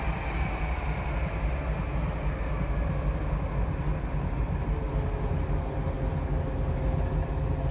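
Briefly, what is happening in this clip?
CN ES44AC diesel-electric locomotive, with its GE GEVO twelve-cylinder engine, rolling slowly past at close range. It gives a deep, steady engine rumble with wheels on the rails and a faint steady whine.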